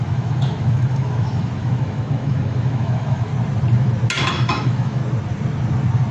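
A steady low hum with no clear source, with two short clinks of kitchenware a little after halfway through.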